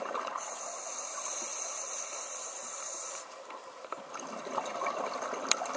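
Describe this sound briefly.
A scuba diver breathing through a regulator underwater.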